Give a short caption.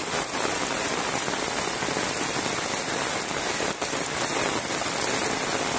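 Heavy rain pouring steadily onto a paved road and wet grass and trees, a dense, even hiss without let-up.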